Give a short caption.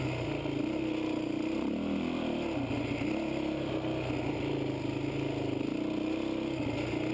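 Honda CRF450X's single-cylinder four-stroke engine running loud under way, its revs rising and falling continuously with the throttle.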